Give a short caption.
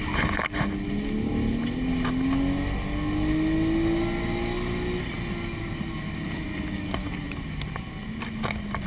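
A drift car's engine heard from inside the cabin, revving up and down through a slide.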